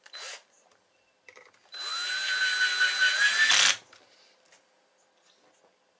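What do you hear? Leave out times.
Cordless drill-driver running a screw into the aluminium heatsink case of a CB amplifier, fastening the case back together.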